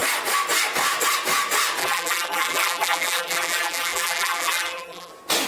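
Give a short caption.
Backsaw cutting across a pine board in quick, even strokes, sawing a dado wall down to depth.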